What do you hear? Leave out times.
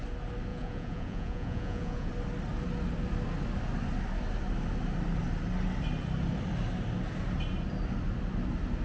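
City road traffic.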